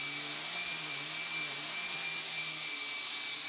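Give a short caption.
Upright vacuum cleaner running continuously on carpet: a steady high whine over a rushing hiss, with a lower hum that wavers.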